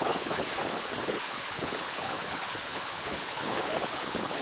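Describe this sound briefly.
Steady rushing noise of water running and falling over rock, with wind buffeting the microphone.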